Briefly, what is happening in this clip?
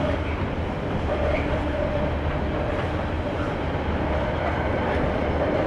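Container wagons of a long freight train rolling past, wheels clicking over rail joints over a steady rumble and hum.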